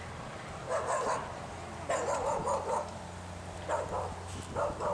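A dog barking in short runs of several barks, over a steady low hum.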